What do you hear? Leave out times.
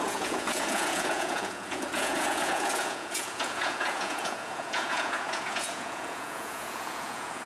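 TTC Flexity Outlook streetcar running through a tram-track intersection, its wheels clacking and clicking over the crossings and switches.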